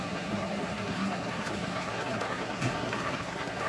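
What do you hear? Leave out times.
Thick meat-and-tomato sauce simmering in a steel pot on an electric hob: a steady bubbling with small pops throughout.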